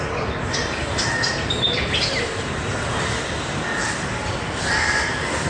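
Parrots squawking in a tree: short, harsh calls repeated irregularly about once a second over a steady low background rumble.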